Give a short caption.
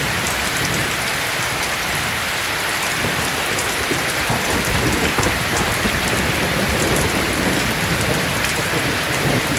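Steady rain-like rushing noise with low, rolling rumbles that swell and fade, like an ambient rain-and-thunder track.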